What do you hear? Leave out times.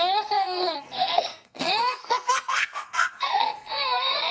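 A baby laughing in long runs of rapid, pulsing laughs, with short pauses between them.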